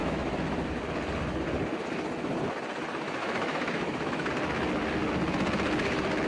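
MH-60S Sea Hawk helicopter hovering with an underslung cargo load, its rotor and engine noise loud and steady.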